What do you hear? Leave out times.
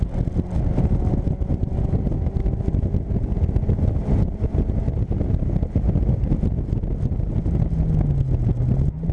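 Turbocharged Mazda MX-5's four-cylinder engine at full effort, heard from inside the cabin. The revs climb hard, dip briefly at a gear change and climb again.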